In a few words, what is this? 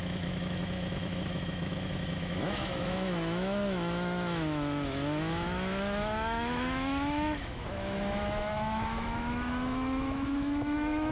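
motorcycle engine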